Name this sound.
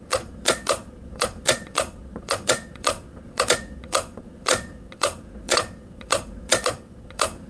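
clicks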